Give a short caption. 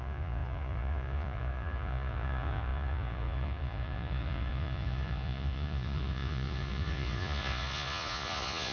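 Turbofan jet engines of a KC-330 tanker running with a loud, steady low rumble and a thin fan whine.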